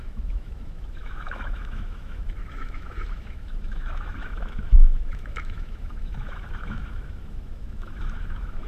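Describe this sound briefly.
Kayak paddle strokes.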